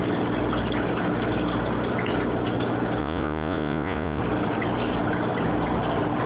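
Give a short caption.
Steady water circulation of a home aquarium: running, trickling water over a low motor hum from the tank's filtration, with a few faint ticks.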